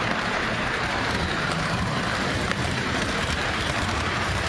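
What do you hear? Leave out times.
Steady rattling rumble of an O scale model train camera car rolling over three-rail track: wheels clattering on the rails along with the train's running noise.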